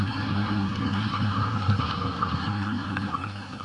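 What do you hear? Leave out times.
Water rushing and splashing along the hull of a kayak being paddled through choppy water, with many short sharp ticks scattered throughout.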